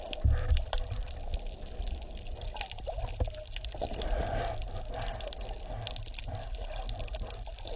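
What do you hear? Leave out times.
Water heard underwater by a submerged camera: muffled sloshing and rushing, with irregular low thumps and faint crackling clicks throughout.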